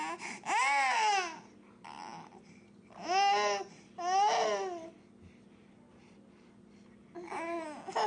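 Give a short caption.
Baby girl crying in loud wails, each cry rising and falling in pitch, over a pacifier her twin has taken.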